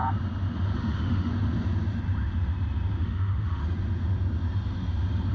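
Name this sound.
siren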